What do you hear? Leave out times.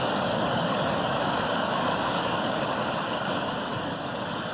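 Ocean surf breaking on a rocky shore.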